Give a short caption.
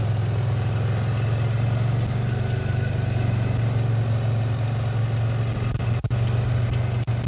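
Vehicle engine running steadily at low speed, a constant low drone as the vehicle rolls slowly.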